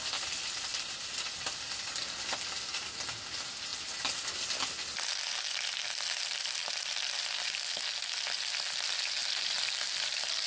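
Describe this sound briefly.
Chunks of buffalo meat and garlic frying in hot oil in an iron wok: a steady sizzle with a few light clicks.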